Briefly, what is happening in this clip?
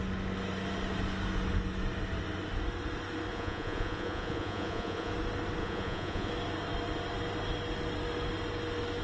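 Tracked rice combine harvester running, its diesel engine steady under load as it drives.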